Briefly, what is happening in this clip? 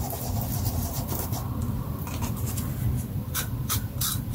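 Foam ink blending tool dabbed on an ink pad and swiped along the edges of a paper cut-out.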